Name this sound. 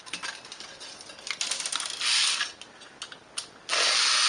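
drill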